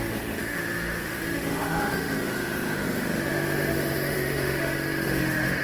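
A motorcycle engine running steadily close by, its note stepping up a little about three seconds in.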